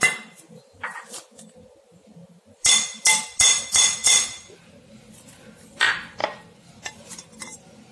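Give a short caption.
Cello opalware (opal glass) dinner plates and bowls clinking against each other as they are lifted and stacked.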